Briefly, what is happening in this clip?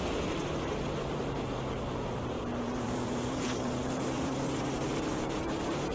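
Volkswagen Golf GTI Mk4's 1.8-litre turbocharged four-cylinder engine under hard acceleration, its pitch climbing through the revs, under a loud, steady rush of wind. A thin high whistle rises in and drops out again several times.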